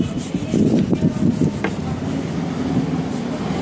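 Fingers rubbing and pressing a vinyl rim-strip sticker down onto a motorcycle's rear wheel rim: a scuffing, rubbing sound with a few small clicks in the first two seconds, then fainter.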